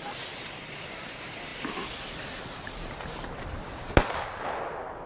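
Fire Event Truenino firecracker (0.35 g charge): its fuse hisses steadily for about four seconds, then it goes off with one sharp bang.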